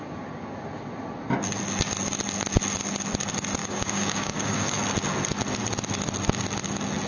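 Stick (arc) welding on the steel sheet of a combine harvester cutter bar: the arc is struck about one and a half seconds in, then crackles and sizzles steadily as the bead is run, over a low steady hum.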